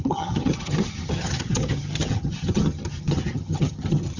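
Irregular knocking and rubbing of a tongue-and-groove pine cladding board being pushed and worked into place against the boards beside it on a ceiling.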